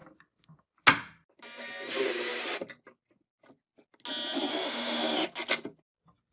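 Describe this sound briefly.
Metal locking C-clamp pliers clicking shut on a wooden joint, with a few knocks as the boards are handled.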